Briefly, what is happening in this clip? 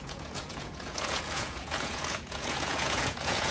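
Clear plastic wrapping crinkling and rustling in the hands as a wreath is unwrapped, a rapid, irregular crackle.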